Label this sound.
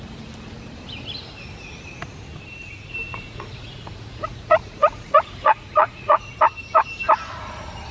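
turkey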